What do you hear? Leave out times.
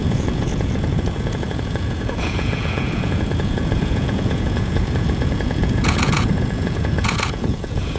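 Paramotor engine running in flight, a steady thin drone under a low rumble of wind on the microphone that swells and eases.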